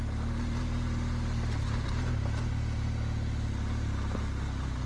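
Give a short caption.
BMW R1200GSA's boxer-twin engine running at low revs as the bike climbs a loose gravel track, with stones clattering under the tyres.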